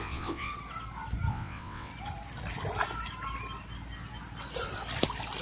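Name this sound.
water splashing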